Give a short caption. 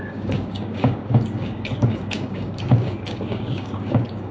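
A person eating rice and dal with the fingers: wet chewing and smacking clicks, with squishing as the hand mixes rice, lentil soup and mashed beans on the plate.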